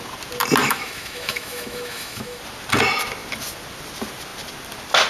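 Hobby knife blade being worked into the seam of an iPod Classic's metal back case: three sharp metallic clicks a second or two apart, the second ringing briefly, with faint ticks and scrapes between them.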